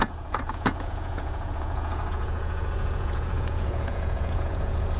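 Steady low hum like an idling engine, with three sharp clicks in the first second as a fish is handled on a plastic tackle box.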